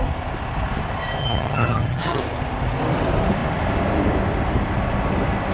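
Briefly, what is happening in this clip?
Western Star tri-axle dump truck, loaded with about 17 tons of ripped asphalt, running and moving slowly over rough pit ground with a steady engine drone.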